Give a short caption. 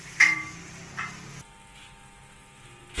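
Utensil knocking against a nonstick wok of stir-fried chicken.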